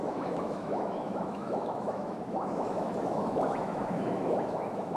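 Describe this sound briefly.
Mud Muse, a large metal tank of bentonite clay mixed with water, bubbling and gurgling as air is released through the mud. It makes a steady thick bubbling with many small pops. The air bursts respond to the sound levels of the bubbling itself.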